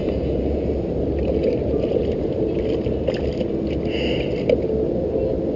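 Steady, muffled low rumble of a kayak on calm water, picked up by a chest-mounted GoPro inside its housing, with a few faint clicks.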